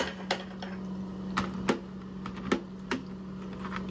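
Connecting-rod honing machine running with a steady hum, with about six sharp metal clinks as a steel connecting rod is handled and turned on the machine during small-end honing.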